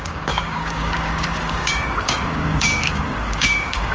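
A metal blade chopping through barracuda on a cutting block: about seven sharp, irregular chops, several followed by a brief metallic ring.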